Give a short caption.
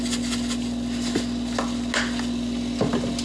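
Scattered clicks and taps of a plastic seasoning shaker bottle being shaken over the pan and handled.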